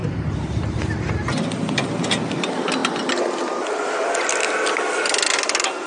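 Hand ratchet wrench clicking in short runs on a bolt, with scattered metal clicks and knocks; a fast run of ratchet clicks near the end is the loudest part. A low rumble underneath fades out about a second in.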